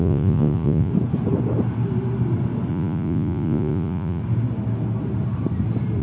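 Komatsu crawler excavator's diesel engine running steadily while the machine stands still.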